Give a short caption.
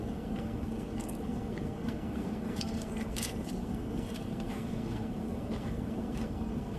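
Close-up chewing and biting of thin-crust pizza.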